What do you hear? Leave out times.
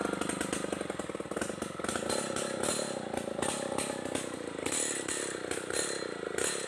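Stihl 070 two-stroke chainsaw cutting into a big tree trunk.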